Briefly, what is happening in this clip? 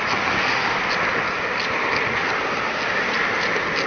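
Skateboard wheels rolling steadily over asphalt at speed: a continuous rushing hiss with scattered small clicks from the rough path surface.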